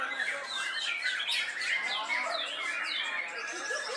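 Several white-rumped shamas (murai batu) singing at once: a dense overlap of rapid rising and falling whistles.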